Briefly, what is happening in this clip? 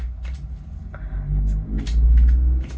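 A deck of tarot cards being shuffled by hand, overhand style.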